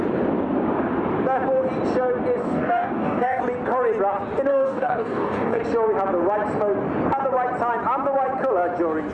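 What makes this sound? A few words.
jet aircraft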